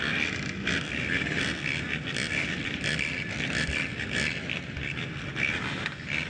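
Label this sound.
ATV engine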